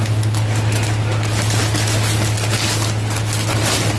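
Plastic packaging and fabric rustling and crinkling as clothing is handled, in many short crackles, over a steady low electrical hum.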